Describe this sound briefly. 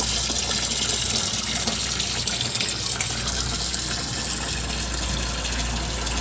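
Water gushing from a pipe into a fish pond, splashing steadily onto the surface.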